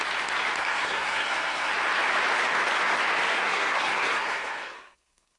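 Audience applauding, building to its fullest after a couple of seconds, then fading and cutting off abruptly a little before the end.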